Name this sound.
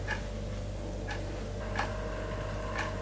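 clock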